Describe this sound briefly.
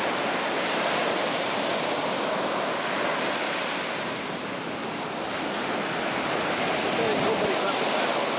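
Gulf of Mexico surf breaking and washing up a sandy beach.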